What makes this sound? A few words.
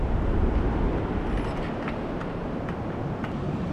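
rushing noise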